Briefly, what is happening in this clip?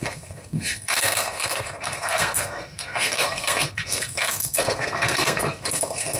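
Two dogs digging in a fabric-lined plastic dig toy: irregular bursts of scratching and rustling as paws and claws rake the fabric and plastic tray, with short pauses between bouts.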